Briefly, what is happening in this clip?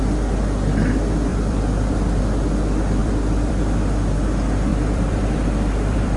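A steady low hum over an even hiss, unchanging throughout, with no other distinct sounds.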